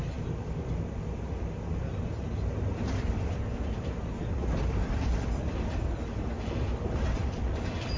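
Interior sound of a MAN Lion's City city bus under way: a steady low rumble of engine and road, with occasional rattles from the cabin. A brief high tone sounds near the end.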